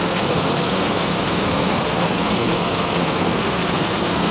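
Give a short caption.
Steady rain falling, an even hiss with occasional individual drop ticks.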